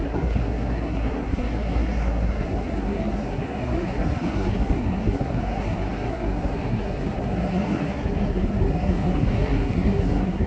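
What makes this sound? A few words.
boat engine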